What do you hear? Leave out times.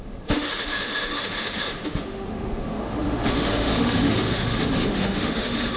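Polaris Sportsman 400 H.O. ATV engine idling, heard close up from beside the engine.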